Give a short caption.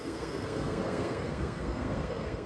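DD51 diesel-hydraulic locomotive passing close.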